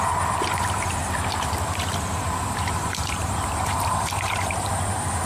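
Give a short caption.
Hands sloshing and splashing through shallow muddy water, with irregular wet squelches and small splashes, as someone gropes in the mud for fish.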